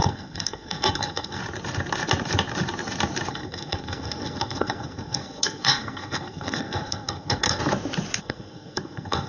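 Small hand screwdriver turning the circuit-board screws into the plastic housing: faint, irregular clicks and scrapes, with three louder clicks spread through.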